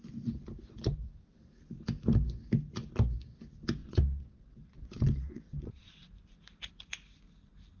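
An 8-ton hydraulic hand crimper is pumped to crimp a copper ring lug onto three cables, giving repeated clicks and clunks two or three times a second for about six seconds. Near the end a hot-air heat gun is switched on and blows loudly and steadily, with a few steady whining tones, to shrink heat-shrink tubing over the lug.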